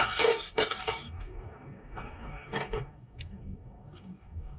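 A metal spoon clinking against a stainless steel saucepan while stirring broth: several quick clinks in the first second and one more near the middle, then only faint handling.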